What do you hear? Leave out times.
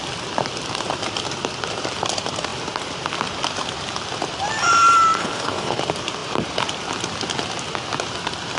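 Steady rain hissing, with many irregular drop ticks.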